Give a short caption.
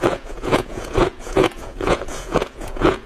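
Refrozen shaved ice being bitten and chewed: a dense, continuous run of sharp crunches and cracks.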